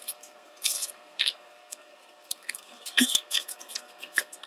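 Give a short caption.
Paper being handled and pressed down: irregular short rustles and soft scrapes of small scrapbook paper pieces, with a few light ticks.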